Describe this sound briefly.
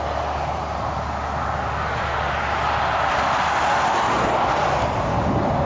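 A vehicle approaches along the highway and passes close by.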